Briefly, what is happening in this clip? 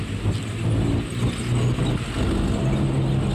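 Road traffic noise from riding in close traffic beside a small truck.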